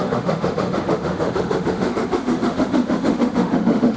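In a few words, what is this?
steam train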